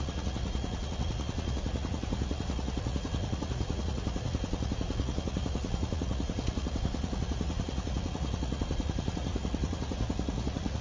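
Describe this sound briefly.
Helicopter noise heard from inside the cabin in flight: a loud, steady deep drone with a rapid rotor beat and a thin high whine running over it.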